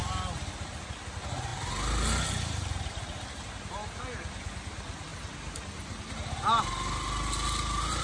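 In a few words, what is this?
motorcycle engine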